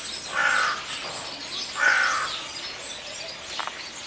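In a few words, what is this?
crow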